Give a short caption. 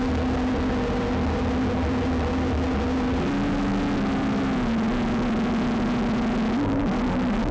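Harsh noise wall: a dense, loud, unbroken wall of distorted electric guitar noise.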